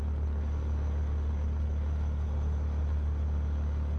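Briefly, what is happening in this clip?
Patak Motors prototype's 15 kW combustion engine running steadily at cruising speed, with a strong steady low drone mixed with road and wind noise.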